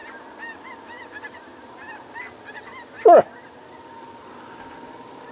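A distant flock of geese honking, many small calls in quick succession, with one loud, short call about three seconds in that drops steeply in pitch.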